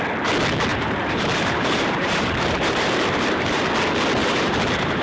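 Fireworks going off in a dense barrage, many shell bursts following each other several times a second so closely that they merge into a continuous, very loud rumble with crackle.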